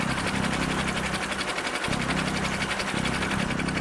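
A machine running steadily with a fast, even clatter over a low hum, the hum breaking off briefly about halfway.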